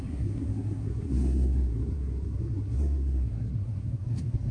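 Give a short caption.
A car engine rumbling at low revs.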